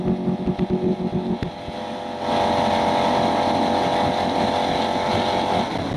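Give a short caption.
Big-block Ford V8 of a jet boat running low and steady.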